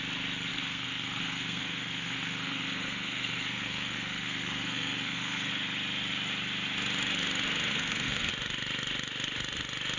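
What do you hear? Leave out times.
Small gasoline engine of a walk-behind rototiller running steadily under load as its tines churn through garden soil, the engine tone shifting a couple of times along the way.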